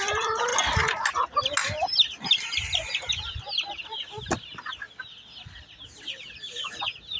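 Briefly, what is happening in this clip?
A flock of backyard hens and roosters clucking without pause, many short overlapping calls.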